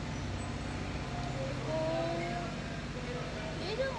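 A steady low mechanical hum, like an engine or motor running, with faint distant voices over it.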